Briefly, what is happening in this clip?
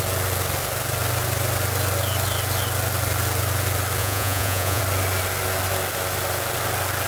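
Steady low engine hum, like distant road traffic, carried across open country.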